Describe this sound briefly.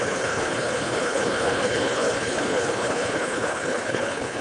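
A click.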